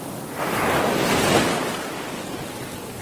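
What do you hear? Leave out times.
Ocean surf.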